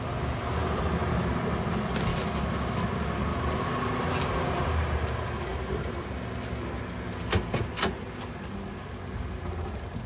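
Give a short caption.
1947 Hudson pickup driving, engine and road noise heard from inside the cab.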